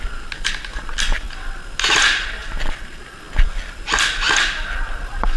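An airsoft player's footsteps and gear moving on a loose rubber-crumb floor: several sharp clicks and knocks, with two longer scuffing swishes.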